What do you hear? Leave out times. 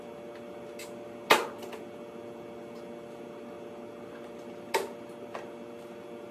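Steady hum from a Hobart welder standing idle, with scattered light clicks and knocks as the metal sheet and the welder are handled.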